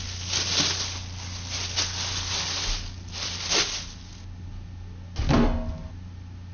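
Plastic bags rustling and crinkling as they are handled, then a single knock of a metal pan with a short ring a little past halfway.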